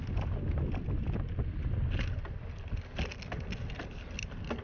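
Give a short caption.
Mountain bike riding along a dirt trail: wind buffets the microphone in a steady low rumble, over frequent sharp clicks and rattles from the bike and tyres on rough ground.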